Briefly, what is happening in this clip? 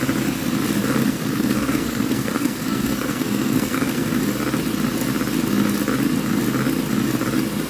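Electric mixer running with its twin beaters whipping chilled heavy cream into chantilly: a steady motor hum with the whir and slosh of the beaters.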